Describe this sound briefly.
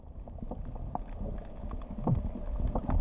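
Underwater ambience recorded on a camera below the surface.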